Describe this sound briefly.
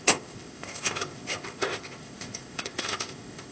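Small brass parts and a fine metal tool clicking and tapping against a brass model locomotive as the parts are fitted into place.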